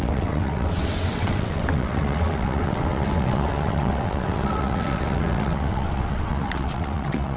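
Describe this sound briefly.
Steady low outdoor rumble with scattered small clicks and taps as a small open-end wrench and plastic door-panel parts and wiring are handled.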